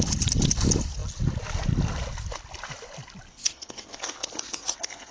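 Water splashing as an Alaskan Malamute wades and paws about in a shallow river. The splashing is heaviest in the first couple of seconds, then thins to lighter scattered splashes.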